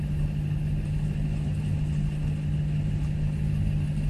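Train engine running steadily with a low, even hum, and a brief hiss near the end.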